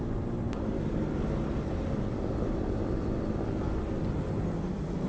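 Yamaha R15's 155 cc single-cylinder engine running steadily as the motorcycle is ridden and leaned through a curve, with a brief click about half a second in.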